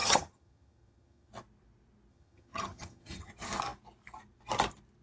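Factory-wrapped product packaging being handled and opened by hand: short crinkling, scraping rustles of plastic wrap and cardboard. There is one sharp rustle just under half a second in and a busier run of rustles in the second half.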